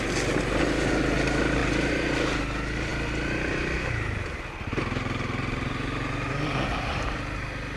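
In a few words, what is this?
motorcycle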